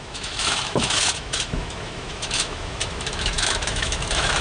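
Aluminium foil crinkling and rustling, with small clicks, as hands rub oil and spices into a raw whole chicken lying on it, over a low rumble of wind on the microphone.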